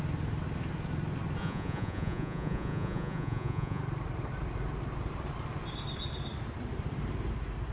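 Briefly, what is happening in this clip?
A motorcycle being ridden through traffic, heard from the bike itself.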